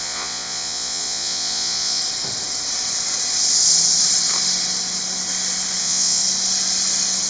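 C57 steam locomotive hissing steam. The hiss swells about four seconds in, when a steady low hum joins it.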